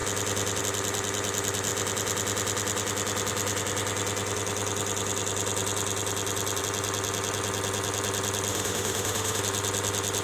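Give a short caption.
A steady, unbroken machine hum with a low drone, like a small electric motor running.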